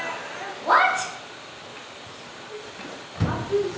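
A child's voice gives a loud, rising, dog-like yelp about a second in, amid children's voices. About three and a half seconds in comes a heavy thud on a stage floor as a boy drops onto his hands and knees.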